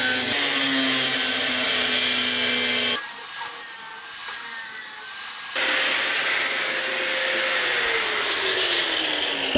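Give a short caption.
Power tools working metal in a montage of short stretches, a benchtop drill press drilling among them. A few faint handling clicks come first.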